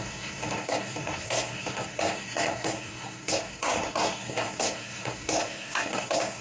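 A spatula stirring and scraping against a metal kadai, about two to three strokes a second, over a light sizzle of onion, tomato and ginger-garlic paste frying in oil. The paste is being sautéed until its raw smell goes.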